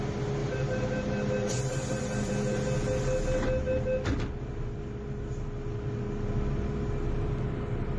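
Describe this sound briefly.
MTR M-Train door-closing warning.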